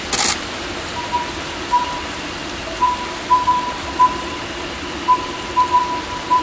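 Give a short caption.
Forest ambience.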